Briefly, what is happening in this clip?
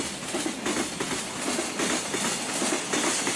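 Freight train of container wagons rolling past at speed, its wheels clattering in a steady rhythm over the rail joints.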